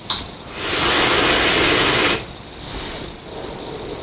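A click, then a long vape draw on an Oumier VLS RDA firing at 40 watts: air hissing through the atomizer's airflow as the coil vaporizes the juice, for about a second and a half, cutting off sharply. A fainter hiss of exhaled vapor follows.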